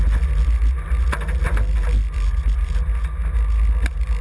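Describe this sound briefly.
Interior sound of a stripped Mitsubishi Sigma's four-cylinder engine running as the car is driven on dirt, heard through the open, glassless window frames with wind and road noise. In the later part there are scattered knocks and rattles from the bare body.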